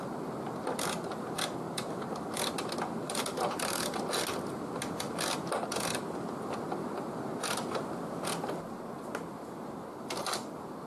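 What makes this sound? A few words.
printer parts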